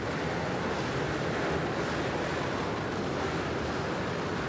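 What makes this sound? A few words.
dirt bike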